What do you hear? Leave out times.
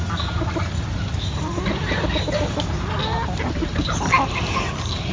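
Chickens clucking quietly in short scattered calls over a low rumble.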